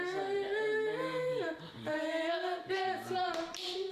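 Singing voice with no instruments heard: held notes that step and slide in pitch, broken briefly a little under two seconds in.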